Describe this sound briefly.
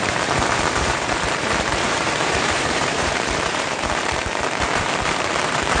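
Long strings of red firecrackers going off in a dense, unbroken crackle of small rapid bangs, starting abruptly and keeping up without a pause.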